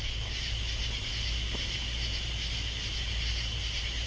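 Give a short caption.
Katydids calling in a night chorus: a steady high insect drone with groups of short, rhythmic chirping pulses above it, over a low steady hum.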